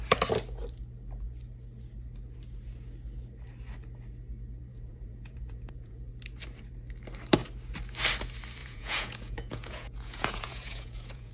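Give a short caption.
Hands working with tape and a thin foil transfer sheet on a craft table: tape being peeled and torn, the foil crinkling, and a few sharp taps of hard plastic on the tabletop. The sounds come in bursts with quiet pauses between.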